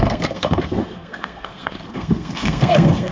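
Irregular knocks and rustles of cardboard shipping boxes and boxed vinyl records being handled, with brief murmured speech near the end.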